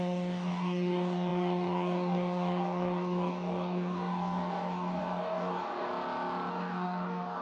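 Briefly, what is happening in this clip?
Loud, steady engine drone of a speedboat running at speed across the lake, mixed with the helicopter flying alongside it.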